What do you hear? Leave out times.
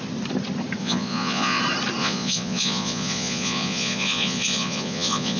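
A man biting into and chewing a barbecue beef sandwich: faint, scattered wet clicks and smacks of chewing.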